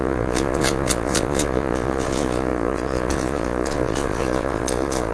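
Crepe paper crinkling and rustling as hands handle it, with a cluster of short crackles about a second in, over a steady background hiss.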